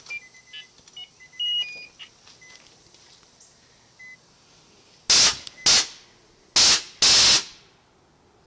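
Nitrous oxide purge solenoid venting gas in six short, loud blasts, starting about five and a half seconds in, with the last two close together near the end. The purge is fired to bleed off nitrous and stop a small leak in the newly installed system.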